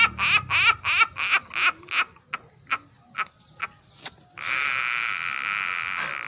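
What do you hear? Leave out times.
Loud, high-pitched laughter.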